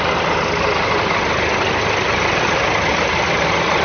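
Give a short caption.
Tractor engines running as a line of tractors drives slowly past one after another.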